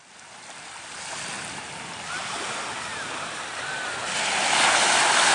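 Small waves washing onto a sandy beach, with wind on the microphone. The sound fades in from silence and grows louder about four seconds in.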